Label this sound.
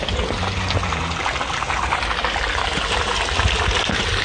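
fountain water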